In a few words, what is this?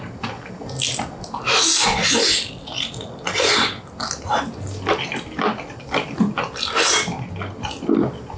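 chewing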